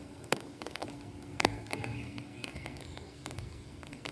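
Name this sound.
bird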